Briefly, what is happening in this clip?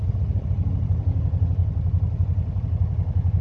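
Can-Am three-wheeled motorcycle engine running steadily with a deep low rumble.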